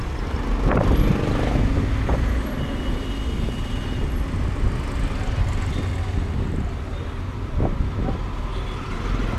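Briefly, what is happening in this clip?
Street traffic noise: a steady rumble of passing vehicles, broken by several sharp knocks.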